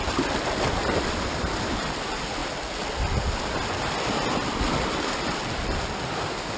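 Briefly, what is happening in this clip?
Sea surf washing and breaking over rocks at the water's edge: a steady rushing wash of water.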